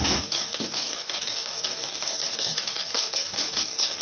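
Nerf N-Strike Elite HyperFire blaster firing full-auto: its battery-driven flywheels whine steadily at a high pitch over a rapid, even stream of clicks as darts are pushed through, about five or six shots a second, emptying a 25-dart magazine.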